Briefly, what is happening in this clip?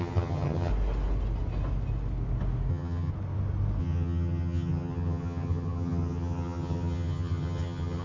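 Low rumble of a motor vehicle engine passing close by on the street.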